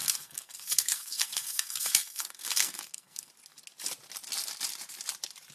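A shiny hockey card pack wrapper being crinkled and torn open in the hands, with dense crackling rustles that thin out near the end.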